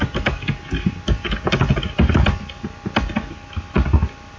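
Typing on a computer keyboard: a run of irregular key clicks that stops shortly before the end.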